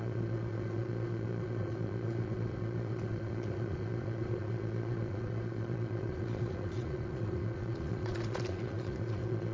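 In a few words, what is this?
hum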